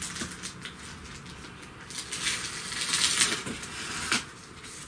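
Paper and card being handled: a run of short, crackly rustles, loudest in a stretch around the middle.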